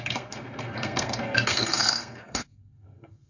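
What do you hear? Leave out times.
Marbles clattering along a wooden marble run and circling in a wooden bowl tray, a dense run of clicks and clacks of the balls against the wood and against each other.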